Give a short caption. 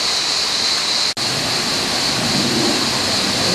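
Steady rush of a waterfall and cascading stream.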